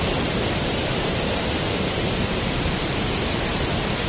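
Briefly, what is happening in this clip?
Steady, loud rush of a waterfall and mountain stream, an even hiss of falling water.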